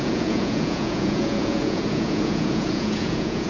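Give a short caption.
Steady hum and hiss of an R142A subway train standing at the platform, its ventilation and equipment running.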